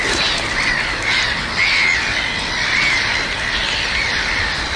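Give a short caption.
Birds calling.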